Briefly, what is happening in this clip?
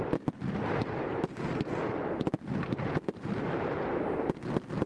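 Aerial firework shells bursting one after another in a fireworks display: many sharp bangs over a dense, continuous crackle.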